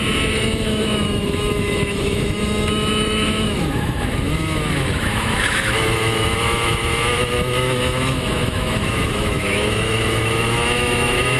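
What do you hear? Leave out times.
Go-kart engines at racing speed, the pitch climbing on each straight and dropping off as the kart slows for the corners, several times over, with a steady rushing noise beneath.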